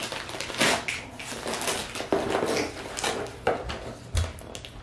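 Christmas wrapping paper being torn and peeled off a gift box by hand: irregular rustling and crinkling broken by short ripping crackles.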